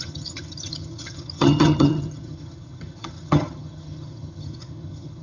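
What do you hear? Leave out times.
Fork stirring and beating milk into a béchamel roux in a stainless steel pan.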